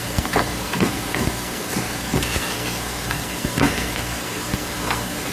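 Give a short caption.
Irregular light clicks and taps of stiff card and paper as hands lift inserts out of a cardboard album box and press them flat.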